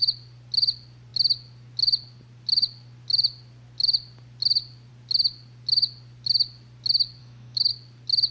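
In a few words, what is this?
cricket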